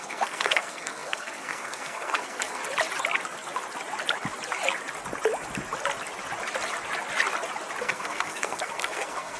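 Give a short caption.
Water lapping and trickling: a steady wash with many small, irregular splashes, as of small waves at a lake's edge.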